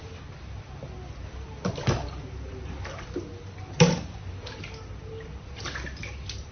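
Water splashing and sloshing in a plastic baby bathtub as baby monkeys climb in and out, with two louder splashes about two and four seconds in and a few lighter drips and splashes later.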